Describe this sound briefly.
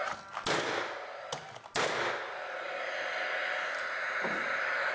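Paslode cordless framing nailer firing nails into a wooden stud: eight sharp shots, mostly in quick pairs, over a steady background noise.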